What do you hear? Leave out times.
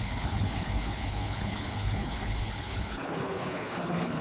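Scania tipper truck's diesel engine running as it drives along a dirt track, a deep steady rumble.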